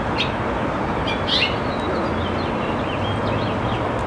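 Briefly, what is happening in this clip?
House finch giving short, scattered chirps, each a quick falling note.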